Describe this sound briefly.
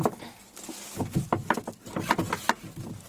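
Irregular clicks, knocks and scrapes of a propane hose's metal fitting being pushed up through a rough drilled hole in a van's floor.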